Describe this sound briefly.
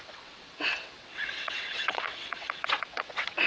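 Spinning reel clicking in short bursts of several sharp clicks, about four bursts with pauses between, as a hooked fish is fought on a bent jigging rod.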